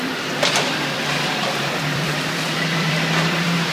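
Street traffic noise: a steady engine hum that grows a little louder about two seconds in, with a single sharp knock a little over half a second in.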